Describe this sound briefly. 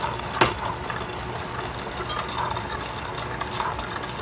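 Fan-driven wooden whirligig merry-go-round running: a steady, fast clatter of its wooden gears and moving carved figures over a steady hum.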